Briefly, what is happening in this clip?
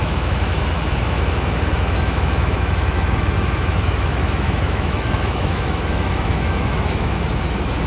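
Tractor engines running steadily in a column of farm tractors, a continuous low diesel rumble.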